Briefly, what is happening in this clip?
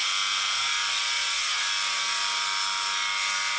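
Electric pressure washer running steadily: an even motor whine with many steady tones over the hiss of the spray.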